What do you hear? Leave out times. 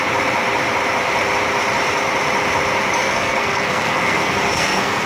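A parked coach's diesel engine idling steadily: a constant running noise with a few held tones that do not change.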